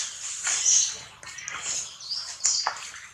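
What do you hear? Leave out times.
Birds chirping in the trees, a rapid run of short, high calls.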